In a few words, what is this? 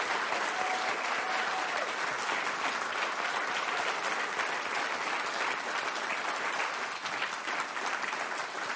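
applause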